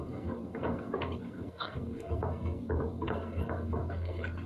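Wire whisk beating a thick flour-and-egg batter in a bowl, clicking against the bowl in a steady rhythm of about three strokes a second.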